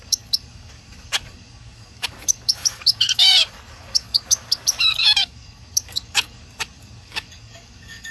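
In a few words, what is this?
zebra finch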